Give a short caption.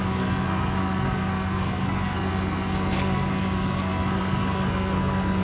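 Engine of the well service truck's pipe-pulling rig idling steadily, a constant low hum with no change in speed.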